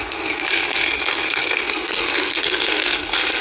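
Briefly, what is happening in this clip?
Cocoa beans rattling and clicking as the stirring paddle of a cocoa-bean roaster pushes them around its pan, a steady dense patter of small knocks, rolling like pebbles on a beach.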